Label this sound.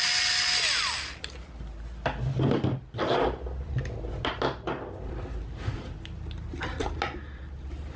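cordless screwdriver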